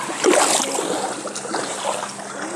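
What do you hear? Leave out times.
Shallow floodwater sloshing and trickling around feet wading at the edge of a flooded road.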